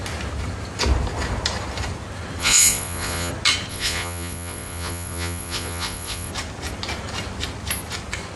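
Steel bolts and a flat steel holding bar clicking and tapping against a differential's pinion flange as the bolts are fitted by hand: light scattered metallic ticks, with a sharper clink about two and a half seconds in and another about a second later.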